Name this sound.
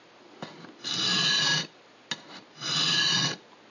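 knife sharpening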